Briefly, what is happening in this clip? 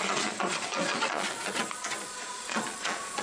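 Irregular knocks and clicks of hand work on metal.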